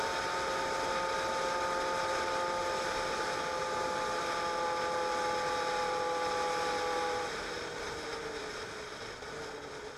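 Sport motorcycle riding at a steady speed in freeway traffic: wind rushing over the helmet camera and a steady engine whine. The whine stops about halfway through and the sound then falls off gradually as the bike eases off.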